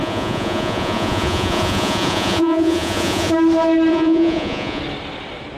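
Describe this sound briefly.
A touring coach's engine and tyre noise building as it draws near.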